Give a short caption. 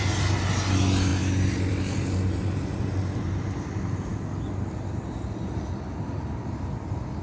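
Road traffic: cars passing one after another over a steady traffic hum, each swelling and fading away.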